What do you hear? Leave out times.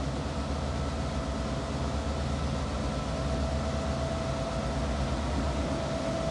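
Two EMD GP38-2 diesel-electric locomotives passing slowly at restricted speed, their 16-cylinder EMD 645 engines running with a steady low drone.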